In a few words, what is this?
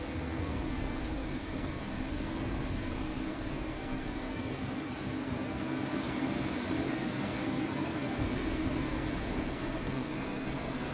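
roar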